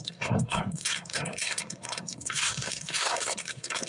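Trading-card pack being opened and its cards handled: a string of short crinkles and rustles from the foil wrapper and cards, loudest about three seconds in.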